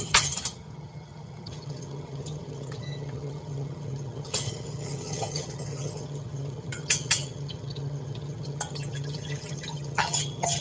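A metal spoon and ladle clink against stainless steel bowls several times as teriyaki sauce is stirred and spooned into a pot. A steady low hum sets in about one and a half seconds in.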